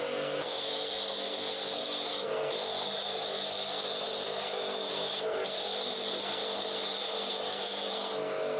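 Kärcher electric pressure washer running and spraying snow foam through a foam cannon: a steady motor hum under a loud spray hiss. The hiss drops out briefly about four times while the hum carries on.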